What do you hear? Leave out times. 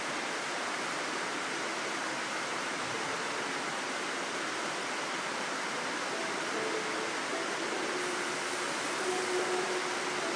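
Steady rushing hiss of hall noise that grows slowly louder.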